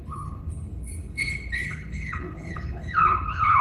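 Puppy whining and whimpering in its crate on its first night in a new home: a run of short high-pitched whimpers, louder toward the end, then long falling whines.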